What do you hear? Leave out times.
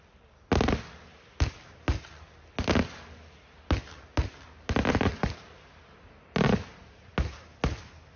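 Daytime aerial fireworks.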